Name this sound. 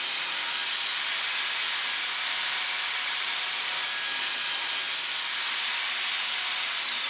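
power tool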